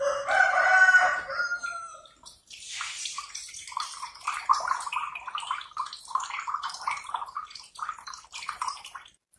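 Coconut water pouring and trickling from a cracked young coconut into a ceramic bowl for several seconds, stopping shortly before the end. Just before the pouring, a short high-pitched call that falls slightly in pitch is the loudest sound.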